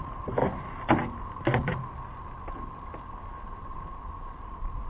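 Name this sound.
boat hull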